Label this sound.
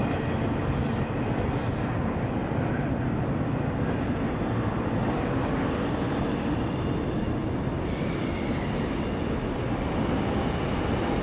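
train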